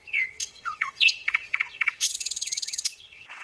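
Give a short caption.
Several birds calling at once: repeated high chirps, short swooping whistled notes and sharp chips.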